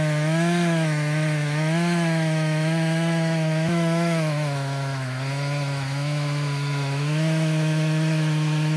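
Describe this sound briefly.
Echo CS-620PW two-stroke chainsaw with a 27-inch bar cutting through a white oak log, the engine held on the throttle as the chain works in the cut.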